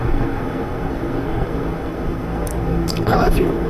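Soft male whispering close to the microphone, mostly faint, with one short breathy whisper a little past three seconds in.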